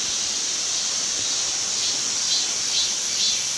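A steady, high-pitched chorus of insects chirring in the woodland.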